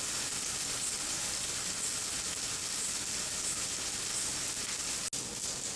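Masala-coated fish pieces shallow-frying in oil on a flat pan: a steady crackling sizzle. It briefly cuts out near the end.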